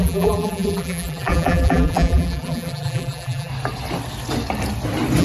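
Wooden spoon stirring corn kernels in a stainless steel pot as they fry in butter, with soft sizzling and scraping. A few sharp knocks of the spoon against the pot come about one and a half seconds in.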